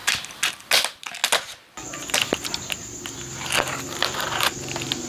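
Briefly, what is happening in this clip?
A screwdriver blade stabbing and slitting packing tape on a cardboard box, giving short scrapes, crunches and tape tearing.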